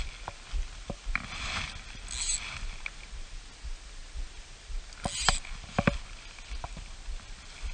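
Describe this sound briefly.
Wind rumbling on the microphone.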